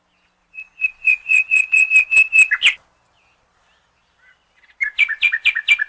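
Bird chirping: a quick run of about nine chirps, four or five a second, then after a pause of about two seconds a second run near the end.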